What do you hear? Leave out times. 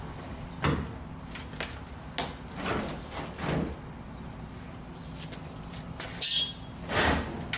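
Fiberglass hood being pushed and shifted into place on a Chevy S10, giving a series of dull thumps and knocks.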